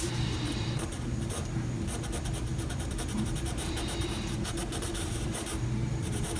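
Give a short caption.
Pencil scratching across drawing paper in runs of quick, short sketching strokes, with quieter stretches between them.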